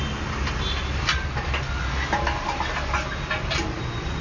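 Steady low rumble of street traffic, with a few light metallic clinks from a motorcycle's front mudguard and wheel parts being handled.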